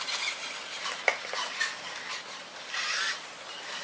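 Sony AIBO ERS-210 robot dog's leg servo motors whirring faintly as it shifts its legs to kick a ball, with a click about a second in and a louder whir about three seconds in.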